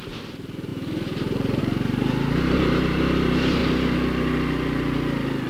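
Honda Cross Cub's single-cylinder four-stroke engine, heard from the bike. It pulses slowly at low speed at first, then from about one and a half seconds in settles into a steadier, louder engine note as it pulls along the gravel track.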